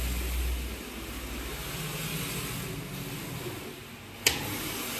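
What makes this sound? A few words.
traffic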